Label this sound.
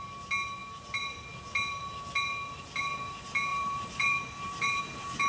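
train bell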